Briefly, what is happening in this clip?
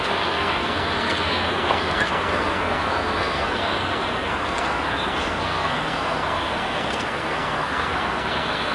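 Steady outdoor background noise: an even hiss and low rumble, with a few faint clicks.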